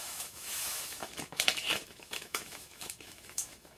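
Plastic poly mailer crinkling and rustling as it is handled and pulled open around a box inside: a steady rustle over the first second, then scattered short crinkles.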